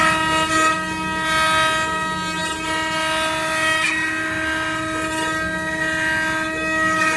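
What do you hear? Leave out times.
Multi-head 4-axis CNC router running, its spindles whining steadily with several even tones while the cutters carve wooden blanks held on rotary axes, with a haze of cutting noise and a few sharp ticks.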